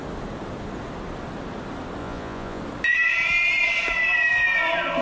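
A steady rushing background noise, then, about two and a half seconds in, a bull elk bugles: one loud, high whistling call held for about two seconds that slides down in pitch at the end.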